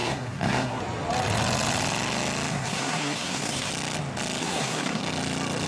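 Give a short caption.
Several demolition derby cars' engines revving hard, pitch climbing and falling repeatedly, under a loud rushing noise that briefly drops away a few times.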